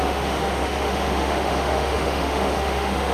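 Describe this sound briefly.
Steady low hum with an even hiss and no change or sudden sounds: constant machine or electrical background noise.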